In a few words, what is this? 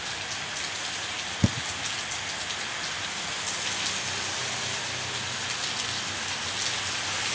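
rain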